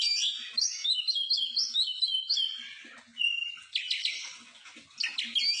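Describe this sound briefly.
Oriental magpie-robin singing loudly in rapid bursts of varied whistles, trills and chirps, packed with mimicked phrases, with short pauses between bursts.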